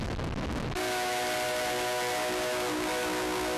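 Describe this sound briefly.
Train horn of an arriving SEPTA Silverliner IV commuter electric train, amplified until it distorts: a short blast.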